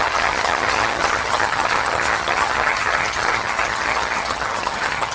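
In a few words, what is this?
applause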